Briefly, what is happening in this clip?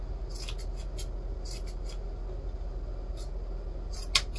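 Scissors snipping through yarn, trimming a yarn pom-pom into shape. Faint, irregular runs of snips.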